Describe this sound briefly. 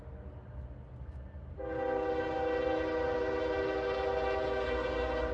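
Norfolk Southern freight locomotive's multi-chime air horn sounding a series of long blasts for a grade crossing as the train approaches, over a low steady engine rumble.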